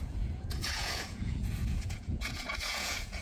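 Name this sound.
shovel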